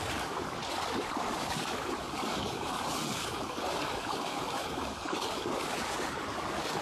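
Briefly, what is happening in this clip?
Floodwater sloshing and splashing around the legs of people wading waist-deep through a flooded road, a steady churning of moving water.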